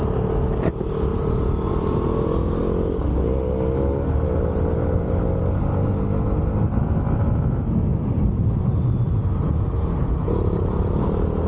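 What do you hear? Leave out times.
Yamaha MT-15's single-cylinder engine running at road speed, its pitch rising and falling with the throttle, under a steady rush of wind on the microphone.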